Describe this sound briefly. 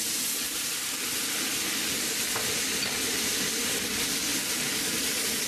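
Vegetables stir-frying in a hot seasoned wok: steady, loud sizzling, with a metal wok spatula scraping and clicking against the pan.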